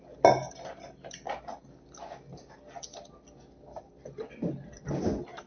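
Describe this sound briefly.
Fingers gathering food on a glass plate.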